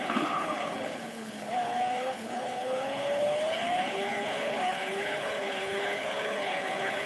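Racing car's engine, heard from onboard, climbing in pitch as it accelerates twice in quick succession, then running at a steadier pitch. The sound is faint and thin.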